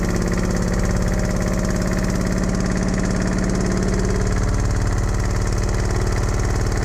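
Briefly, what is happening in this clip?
The Caterpillar D7 3T's pony motor, its small starting engine, running steadily.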